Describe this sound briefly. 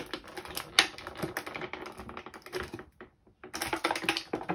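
Hands rummaging through packaging and small plastic collectible figures: a fast, dense run of clicks and rustling in two spells.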